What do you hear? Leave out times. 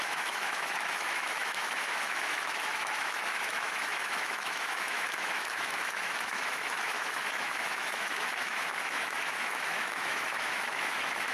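Crowd applauding, a steady unbroken clapping that holds at the same level throughout.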